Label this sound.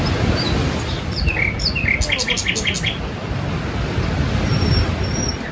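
sea waves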